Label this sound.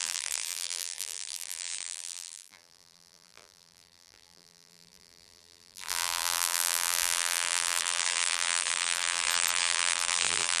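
frying pan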